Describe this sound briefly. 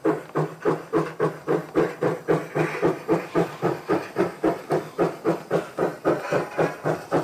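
Sound decoder of a brass 1:32 gauge 1 model of a class 59 (Württemberg K) steam locomotive, playing through the model's speaker; the sound set is borrowed from another KM1 locomotive rather than a true class 59 sound.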